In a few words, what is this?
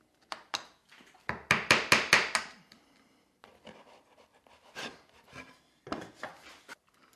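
chisel and mallet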